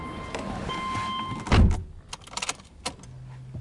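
Subaru Legacy Touring Wagon 2.0GT's in-car warning buzzer beeping in long, even pulses while the driver's door is open, then the door shut with a heavy thud about two seconds in, which stops the beeping. Then come a few small clicks and a faint low hum as the ignition is switched on.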